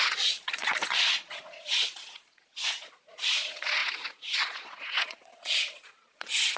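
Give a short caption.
A hyperactive dog panting hard and grunting in quick, irregular breathy bursts, the grunts half pig-like.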